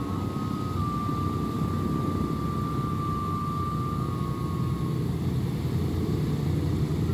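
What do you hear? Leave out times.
Boeing B-17 bomber's four Wright R-1820 Cyclone radial engines running at taxi power, a loud steady low drone. A thin high whine comes and goes over it several times.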